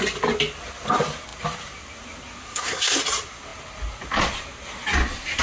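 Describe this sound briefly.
Scattered light knocks and clicks of things being handled in a kitchen.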